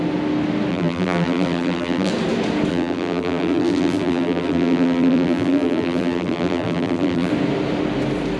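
Paint spray booth's air handling fans running: a loud, steady rushing hum with a constant low tone under it.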